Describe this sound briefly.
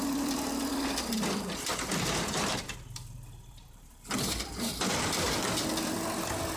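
Mack LE garbage truck with an Amrep automated side-loader arm working at the curb.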